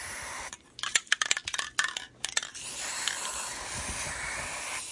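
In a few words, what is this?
spray can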